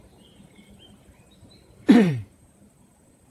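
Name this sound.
human voice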